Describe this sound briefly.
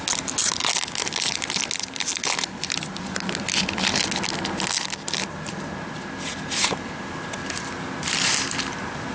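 Trading-card booster pack wrappers being torn open and crinkled while packs and cards are handled.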